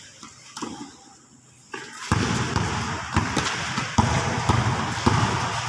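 Basketball bouncing on a concrete court: irregular thuds, several in quick succession while a player dribbles, over a steady noise that grows louder about two seconds in.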